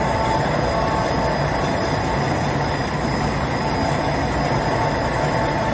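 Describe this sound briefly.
Semi-gantry crane hoist winding up a loaded steel muck bucket from the excavation shaft. It makes a steady mechanical running noise, with a thin high whine held through most of the lift over a low hum.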